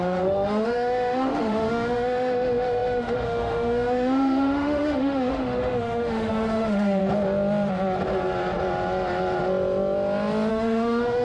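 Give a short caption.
Osella PA2000 2-litre sports-prototype racing engine at full race pace, heard from the cockpit. The engine pitch climbs and drops again and again as it accelerates, changes gear and slows for the bends.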